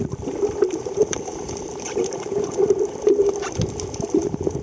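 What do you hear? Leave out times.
Muffled underwater sound picked up by a submerged camera: bubbling and water rushing against the housing, over a steady hum, with scattered small clicks.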